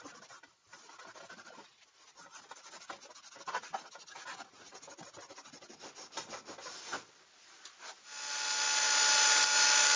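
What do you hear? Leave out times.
Cloth rubbing over a rusty metal tripod fitting, faint and uneven.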